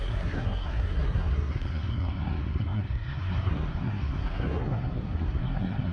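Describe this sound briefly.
Steady heavy wind buffeting on the microphone of a camera mounted on a moving motorcycle, a dense low rumble that holds at one level throughout.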